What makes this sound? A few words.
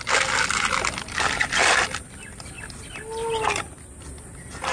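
plastic bag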